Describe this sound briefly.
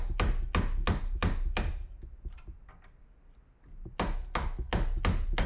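Hammer striking steel held in a bench vise.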